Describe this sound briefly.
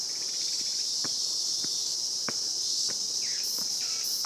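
A steady, high-pitched chorus of summer insects.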